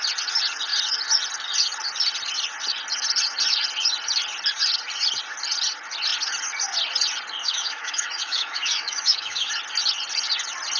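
A steady, dense chorus of high chirping, as from many small birds singing at once.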